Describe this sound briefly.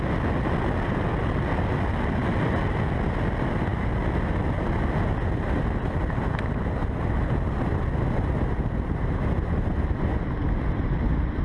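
Car launching from a standing start in a drag race.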